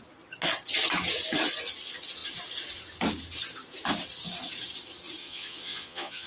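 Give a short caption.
A steel spoon stirring thick tomato pizza sauce in a steel karahi, knocking and scraping against the pan at irregular moments.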